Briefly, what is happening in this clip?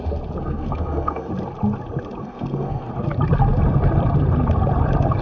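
Underwater audio of a scuba diver breathing through a regulator: uneven, gurgling rushes of exhaled bubbles that swell and fade.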